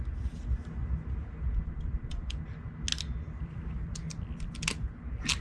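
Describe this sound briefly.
Wire crimper/stripper and small electrical connectors being handled.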